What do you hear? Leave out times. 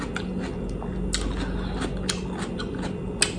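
Close-miked eating sounds: quiet chewing with scattered wet mouth clicks and smacks, including licking fingers.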